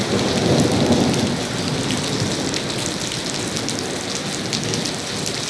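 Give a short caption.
Steady rain falling, with many small drop ticks throughout.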